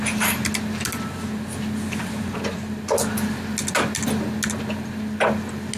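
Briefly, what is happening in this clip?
Keystrokes on a computer keyboard: irregular taps in small clusters as numbers are deleted and typed, over a steady low hum.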